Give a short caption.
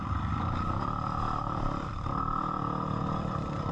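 Off-road motorcycle engine heard from on board while riding a dirt trail.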